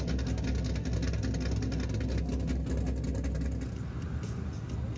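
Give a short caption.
Loud exhaust of a 2003 Corvette Z06's 5.7-litre LS6 V8, cammed, with the cats and mufflers deleted, being driven hard.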